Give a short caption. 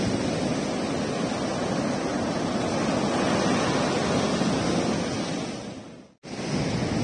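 Ocean surf washing up onto a sand beach: a steady rush of breaking waves.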